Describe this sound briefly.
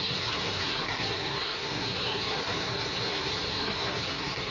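Steady harbour background: a low engine hum under a wash of water noise, with a few sharp knocks.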